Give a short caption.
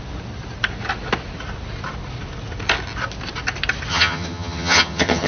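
Hard plastic clicks and knocks as a Hayward pump control faceplate is handled and fitted onto its wall mount.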